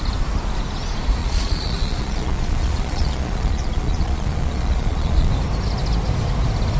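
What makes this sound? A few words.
bird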